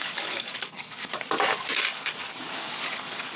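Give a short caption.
A plastic embroidery hoop being unclipped and taken off an embroidery machine, with a few sharp plastic clicks and clacks, and the stabilizer and glitter vinyl crinkling as the stitched piece is handled.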